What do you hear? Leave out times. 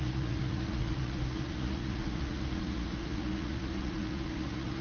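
Cabin noise of a Boeing 777-200ER with its Pratt & Whitney PW4090 engines at idle while the aircraft stands on the taxiway: a steady hum over a low rumble.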